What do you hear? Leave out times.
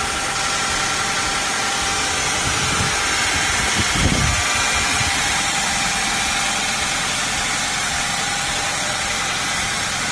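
1997 Suzuki Sidekick four-door idling steadily, with a few low thumps along the way.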